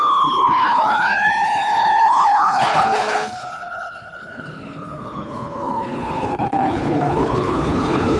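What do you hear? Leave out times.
Fire engine's Federal Q2B mechanical siren winding up and coasting back down again and again.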